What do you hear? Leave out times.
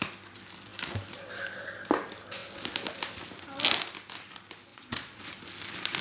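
Black plastic bubble wrap being peeled off a cardboard parts box and crumpled by hand, crinkling with irregular sharp clicks.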